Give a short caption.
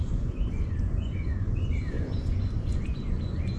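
Small birds chirping in short repeated notes over a steady low rumble.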